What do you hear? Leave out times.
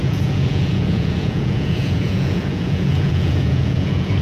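Steady low hum of a ferry's engines running under way, under an even rushing noise.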